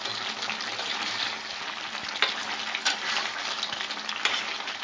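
Thick curry gravy sizzling and bubbling in a kadai as it is stirred with a spatula, with a few sharp clicks of the spatula against the pan.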